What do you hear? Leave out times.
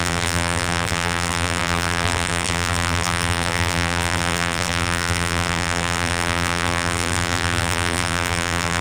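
Steady light rain, a drizzle falling, with a low steady hum underneath.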